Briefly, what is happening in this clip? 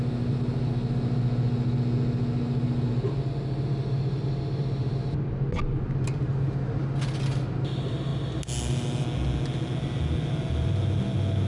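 TIG welding: the welding machine humming steadily while the arc buzzes and hisses as tacks are laid on stainless steel tube.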